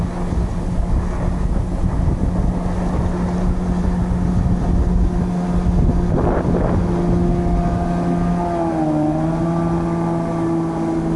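Outboard motor on a small Nautica Rio 310 boat running steadily at speed, a steady engine note whose pitch drops a little about eight and a half seconds in as the boat passes. Wind buffets the microphone throughout.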